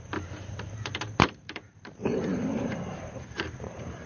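A thin flathead screwdriver prying at the plastic clip that holds the fan shroud to a BMW E36 radiator: a few small clicks, with one sharp click about one and a half seconds in. A rough, noisy sound follows for about a second.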